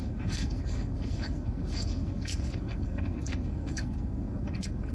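A person chewing sushi, with scattered small wet mouth clicks, over a steady low hum inside a car.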